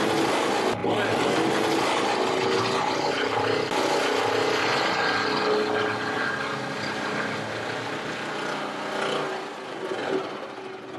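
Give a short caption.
Power tool cutting through the sheet-metal body of a Mercedes Sprinter van for a window opening. The sound is loud and steady.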